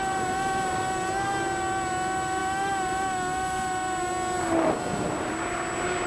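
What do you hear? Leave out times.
Multirotor drone's electric motors and propellers whining steadily in flight, heard from the onboard camera, the pitch wavering slightly.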